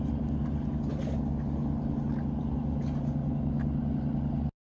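A motor engine idling steadily with a low, even hum, cut off abruptly near the end.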